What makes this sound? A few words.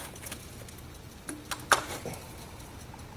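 spark plug wire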